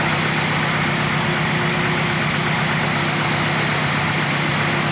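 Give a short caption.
An engine idling steadily, an even hum that holds the same speed throughout.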